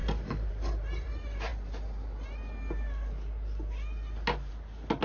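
A cat meowing several times in short, bending calls. Near the end come two sharp knocks of a kitchen knife on a wooden cutting board.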